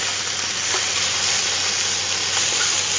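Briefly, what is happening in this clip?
Food frying in a pan with a steady sizzle.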